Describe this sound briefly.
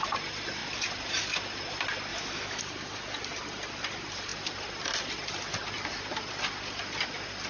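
Thin bamboo strips clicking and rattling irregularly as they are threaded by hand through a woven basket, over a steady low hum.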